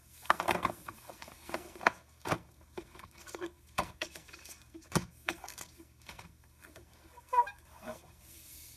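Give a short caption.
Silicone pop-it fidget toys being set down and stacked on a hard surface.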